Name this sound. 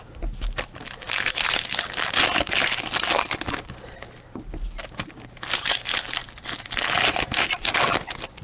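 card pack wrapper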